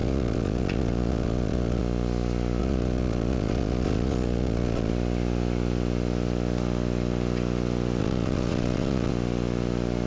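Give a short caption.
Steady electrical hum, a buzz made of many evenly spaced overtones that holds constant throughout.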